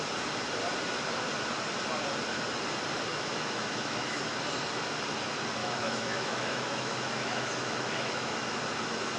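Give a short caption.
Steady machinery hum in a brewery tank cellar: an even rushing noise with several fixed tones, like ventilation and refrigeration running, with a group of people talking faintly underneath.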